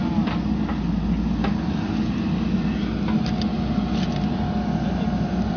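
JCB 3DX backhoe loader's diesel engine running steadily under load as the backhoe digs soil, with a few sharp knocks over it. A faint steady whine joins about halfway.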